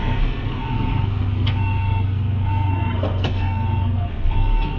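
City bus standing at a stop with its diesel engine idling, while its door warning signal sounds a short, steady beep about once a second. A thump comes near the end.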